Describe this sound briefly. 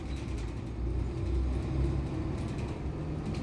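Inside a Volvo B12BLE diesel city bus under way: the engine and drivetrain running with road rumble, the engine note shifting as the bus changes speed.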